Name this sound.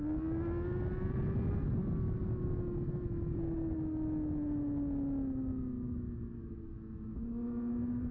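motorcycle engine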